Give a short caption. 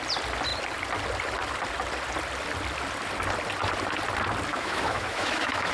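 A forest stream running steadily, with occasional bird chirps.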